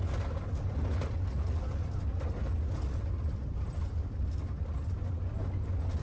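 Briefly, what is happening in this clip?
Inside a moving Mercedes-Benz OH 1521 bus: loud, steady low diesel-engine drone with road noise and light knocks and rattles.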